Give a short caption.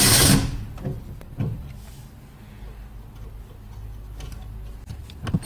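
Foster FK 38-21 21V cordless drill-driver running in several short bursts, driving screws into a wooden door frame.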